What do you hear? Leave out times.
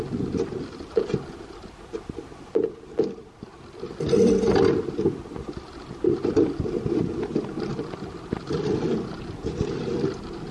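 Scraper chipping and scraping dry-ice-frozen sound deadening off a car's steel floor pan: irregular knocks and scrapes, with a few sharper strikes as pieces crack loose.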